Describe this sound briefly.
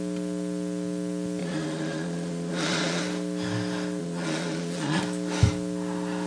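Steady hum of a running air conditioner, a stack of even tones.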